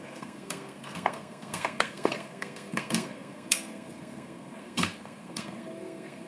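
Closed plastic laptop and its charger handled on a wooden desk: a run of irregular clicks and knocks as they are set down and slid, the loudest two about three and a half and four and a half seconds in.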